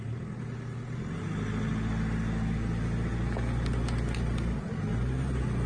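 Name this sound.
SUV engine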